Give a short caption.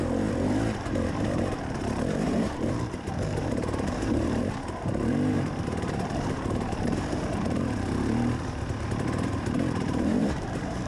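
KTM 300 XC two-stroke dirt bike engine running hard on a trail ride.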